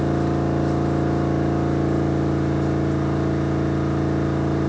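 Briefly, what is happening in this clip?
Steady background hum made of several held low tones, unchanging in pitch and level.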